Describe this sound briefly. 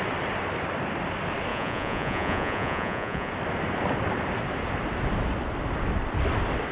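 Rushing whitewater of a flooded creek heard from a kayak running the rapids, with wind buffeting the microphone.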